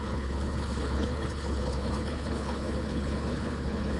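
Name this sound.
bulldozer engine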